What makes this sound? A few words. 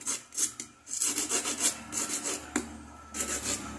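hand file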